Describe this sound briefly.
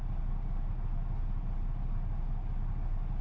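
London double-decker bus heard from on board: engine and road rumble as the bus drives and slows to a stop.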